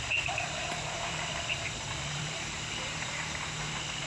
中路坑, 埔里鎮桃米里 - Sound of insects and Frogs
Sound of insects, Frogs chirping, Faced woods
Zoom H2n MS+XY